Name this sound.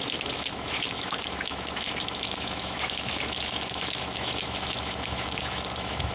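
shower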